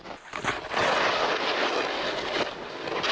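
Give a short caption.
Snowboard sliding and carving through deep snow, a broad scraping rush mixed with air noise on the camera.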